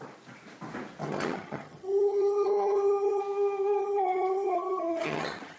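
A single voice holds one long sung note, a mock heavenly "aaah", for about three seconds, starting about two seconds in and stepping down in pitch just before it stops. A short noisy rush follows near the end.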